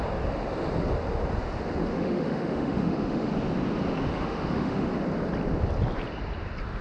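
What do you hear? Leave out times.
Wind buffeting the microphone over the wash and slap of choppy sea water against a kayak's hull as it is paddled.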